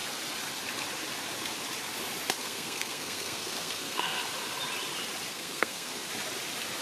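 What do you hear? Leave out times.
Steady rush of a small jungle stream running over rocks, with occasional sharp clicks.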